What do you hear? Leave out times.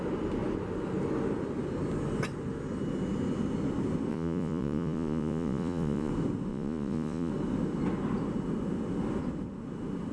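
An R32 New York City subway car running through a tunnel, heard from inside the car.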